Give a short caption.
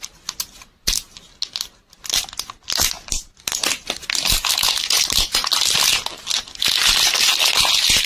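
Plastic wrapping crinkling and tearing in bursts, with quick runs of sharp clicks and snaps as the plastic shells of toy-and-lollipop balls are handled and pried open.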